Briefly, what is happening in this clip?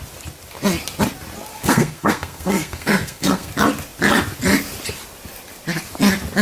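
Pembroke Welsh corgi puppy growling in play while mouthing a hand.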